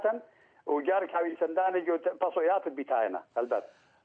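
Only speech: a man talking over a telephone line, with its narrow, thin sound and a brief pause about half a second in.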